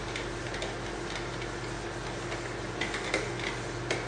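Handheld whiteboard eraser rubbing marker off a whiteboard in short strokes, heard as faint scattered ticks and scrapes, more of them near the end, over a steady low hum.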